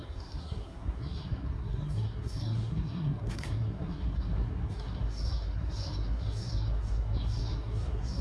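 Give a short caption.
Small birds chirping repeatedly over a low, steady engine-like rumble that slowly grows louder.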